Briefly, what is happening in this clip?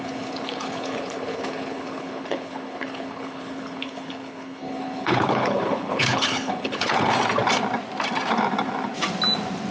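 Kitchen work at a wok station: liquid sloshing and pouring from a carbon-steel wok, with clatter and knocks of the wok and steel pots over a steady low hum.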